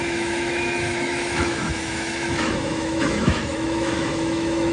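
RIDGID wet/dry shop vacuum running with a steady hum and hiss, its hose nozzle sucking over marine carpet. The pitch wavers briefly a few times as the nozzle moves across the carpet.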